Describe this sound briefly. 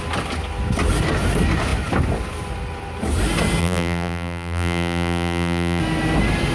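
Rear-loader rubbish truck's engine and hydraulic compactor running with a steady high whine as bulky items are crushed in the hopper. Several sharp cracks and bangs come from the items breaking.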